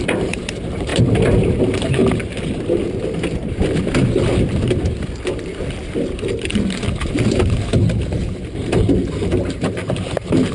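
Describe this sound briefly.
Muffled knocks, clatter and rustling of a gillnet and salmon being handled as the net is picked aboard a fishing boat, dulled by the camera's waterproof case.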